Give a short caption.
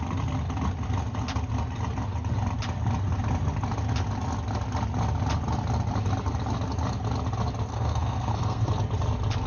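A car engine running loudly and steadily, with many sharp ticks and pops over it.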